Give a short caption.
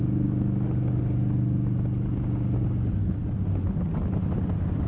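Indian motorcycle's V-twin engine running steadily while being ridden.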